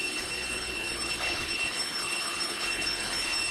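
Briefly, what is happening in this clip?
Robot vacuum cleaner running, a steady high whine over a whoosh of suction. Two sharp knocks cut through it.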